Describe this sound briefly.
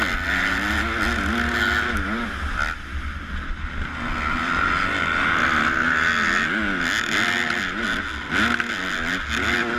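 A 250 motocross bike's engine, heard from onboard, revving hard up and down over and over as the rider accelerates, shifts and backs off around the dirt track.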